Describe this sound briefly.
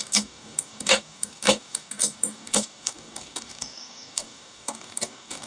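Small magnetic balls clicking as they snap together and are handled.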